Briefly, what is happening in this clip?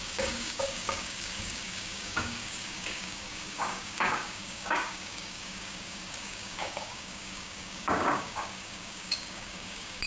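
Finely chopped onion sizzling steadily in oil in a nonstick wok, stirred with a wooden spatula.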